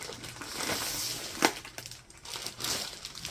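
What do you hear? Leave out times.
The plastic protective covering on a rolled diamond-painting canvas crinkling as the canvas is handled and unrolled, with a few sharp crackles.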